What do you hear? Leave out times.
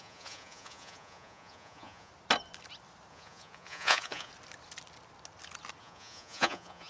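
Split firewood knocking and cracking.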